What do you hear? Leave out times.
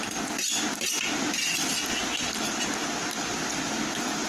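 Metal spoon scraping and clinking against a stainless steel plate of noodles, in irregular scattered strokes.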